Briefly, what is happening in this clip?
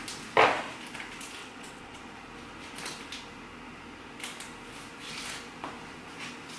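Scattered handling noise from packing an order: light clicks and rustles.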